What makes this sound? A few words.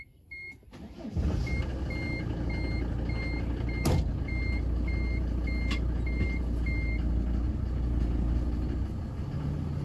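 car engine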